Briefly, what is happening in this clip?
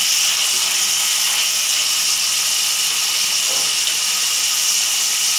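Chicken strips sizzling steadily in hot oil over high heat in a heavy black pot, with a spatula stirring and scraping them now and then.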